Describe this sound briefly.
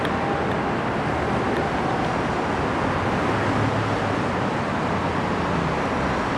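Steady city road traffic on rain-wet streets: cars passing with a continuous hiss of tyres and a low engine hum that swells and fades as vehicles go by.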